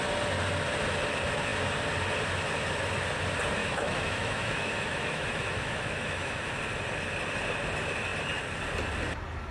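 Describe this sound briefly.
KiHa 40-series diesel railcars running at a platform while one pulls out.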